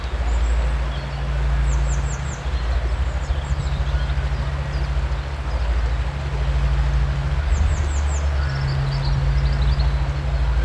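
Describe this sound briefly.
River flowing over rapids in a steady rush, with wind buffeting the microphone in a low, gusting rumble. Small birds give short high chirps now and then.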